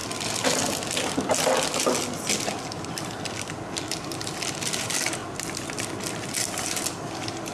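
Clear plastic wrapping crinkling and rustling in irregular crackles as hands pull it off Thermomix accessories. The loudest crackles come about a half and one and a half seconds in.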